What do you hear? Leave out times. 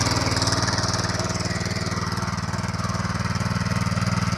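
Mini tiller's 5.5 hp single-cylinder four-stroke petrol engine running steadily as its tines work the soil.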